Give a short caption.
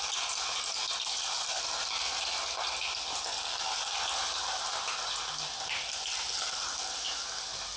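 Masala-marinated chicken pieces sizzling and crackling in hot coconut oil in a pan.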